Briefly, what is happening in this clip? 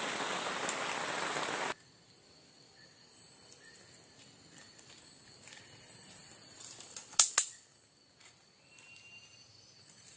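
Steady rain hissing.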